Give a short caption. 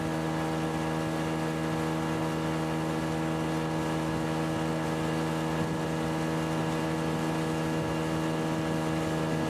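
Outboard motor of a small boat running at a steady cruising speed: a constant hum that holds one pitch.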